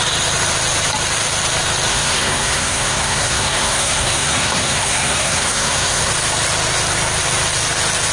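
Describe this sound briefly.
Marinated bulgogi sizzling steadily in a grill pan, with a few faint clicks as it is turned with tongs.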